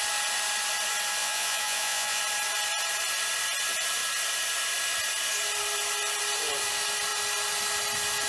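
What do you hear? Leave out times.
High-speed TeknoMotor CNC milling spindle driving a 4 mm AluCut endmill through aluminium, cutting dry: a steady high-pitched whine over the hiss of the cut and flying chips.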